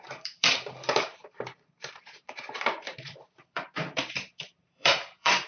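Hands opening an Upper Deck Premier hockey card tin and lifting out the box inside: a run of irregular clicks, taps and scrapes, the loudest two sharp ones about five seconds in.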